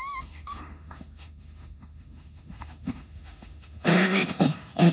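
A puppy's high, squeaky whines at the start. After a quieter stretch, a puppy gives a loud run of rough, growly yaps near the end.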